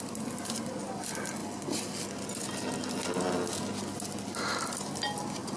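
A dried dahlia seed head being pulled apart by hand, its dry, papery bracts crackling and rustling in a run of small, irregular clicks.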